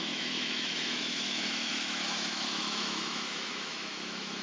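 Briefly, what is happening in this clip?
Low engine hum of motor traffic, swelling and fading several times.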